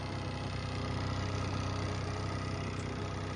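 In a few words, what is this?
outboard motor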